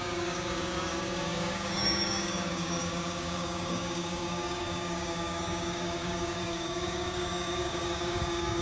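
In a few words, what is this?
drone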